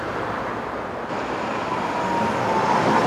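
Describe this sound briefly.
Hiroshima Electric Railway streetcar running past on street track amid steady road traffic.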